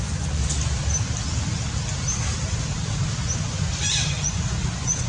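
Outdoor ambience: a steady low rumble with short, faint, high chirps every second or so, and one brief, louder squeaky call about four seconds in.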